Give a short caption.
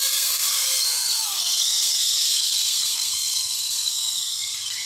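Servo motors in an InMoov robot's arms and shoulders whining as the arms move through programmed poses.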